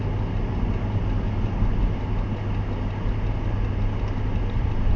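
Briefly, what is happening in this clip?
Steady road and engine noise inside a moving minivan's cabin, a constant low hum with even tyre rumble under it.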